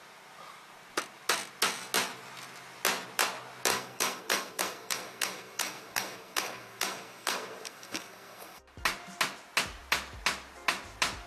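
Hammer driving nails through aluminum fascia: a long run of sharp, ringing strikes at about three a second, with a brief break about eight and a half seconds in before the strikes resume.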